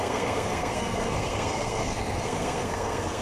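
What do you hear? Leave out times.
Butane canister torch burning with a steady hiss, its flame heating a stainless-steel motorcycle muffler to tint it a titanium colour.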